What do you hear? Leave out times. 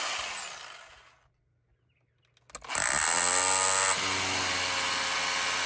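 Corded hammer drill with a long masonry bit boring into brick, run slowly so the soft brick does not break out.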